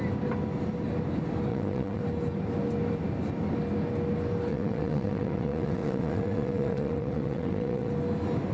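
Airbus A320 cabin noise on short final approach, heard from a window seat over the wing: the steady rumble of the jet engines and rushing air, with a steady whine on one pitch.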